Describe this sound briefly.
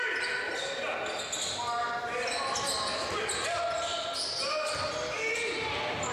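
A basketball being dribbled and bouncing on a gym's wooden floor during live play, with players and spectators calling out, all echoing in the large hall.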